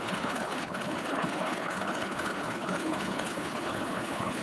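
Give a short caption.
5-inch gauge 0-6-2 live steam locomotive (a Metre Maid version of the Sweet Pea) running along the track, heard from on board: a steady, dense mix of exhaust and wheels on the rails.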